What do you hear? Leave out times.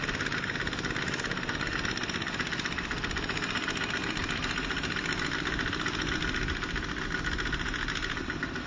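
Kubota RT120 walk-behind power tiller's single-cylinder diesel engine running steadily, pulling a trailer loaded with sacks of rice.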